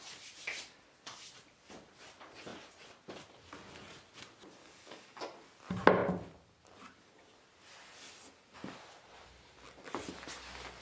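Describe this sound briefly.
A bristle brush rubbing over a hollowed log stool's bark and bare wood: light scratchy strokes with scattered small clicks.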